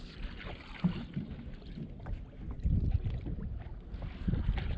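Wind buffeting the microphone in gusts, strongest about three seconds in, over small waves lapping against a fishing boat's hull.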